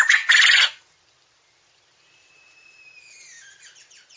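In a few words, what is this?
quail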